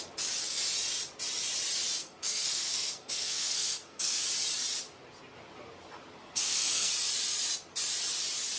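Air-powered spray gun on a bottle of U-POL Raptor bed liner, set at about 30 PSI, spraying the textured coating in about eight hissing bursts of a second or less as the trigger is pulled and let go. A longer pause comes around the middle, and the spraying stops shortly before the end.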